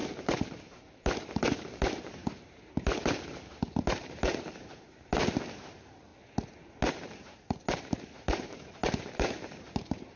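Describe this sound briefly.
Da Wei Detonator 196-shot compound firework box firing a continuous volley.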